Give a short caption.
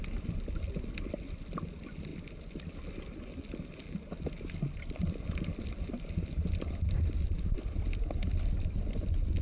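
Muffled underwater sound of water moving around a submerged action camera: a low rumble and sloshing, with faint scattered clicks and crackles throughout and a few louder bumps.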